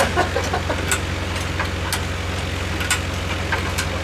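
Tractor engine idling steadily, with a sharp tick about once a second.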